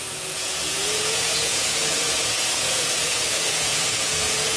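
Ground tomato-and-spice masala paste sizzling steadily in hot oil in a metal kadai, a little louder about a second in.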